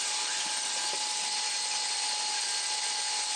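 Background hum of a large station concourse: a steady high-pitched whine over a constant hiss.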